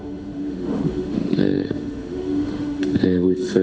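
A man speaking into a press-conference microphone, with pauses between phrases, over a steady low hum.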